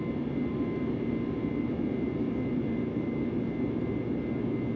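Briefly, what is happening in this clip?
Steady in-flight cabin noise of an Airbus A321 jetliner: a constant rush of air and engine noise, with a thin steady whine running through it.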